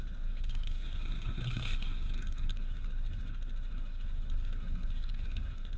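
Off-road vehicle engine running steadily, a low drone, with a short burst of higher noise about one and a half seconds in.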